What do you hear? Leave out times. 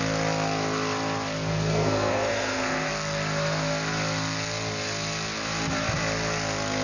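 1977 Ford XC Falcon ute doing a burnout.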